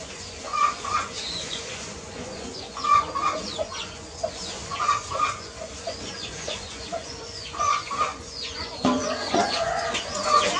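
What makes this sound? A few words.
chicken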